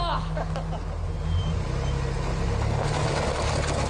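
Pickup truck engine running as the truck pulls away in snow on chained tyres. From about three seconds in, the rattle and clatter of the tyre chains on the turning wheel grows louder.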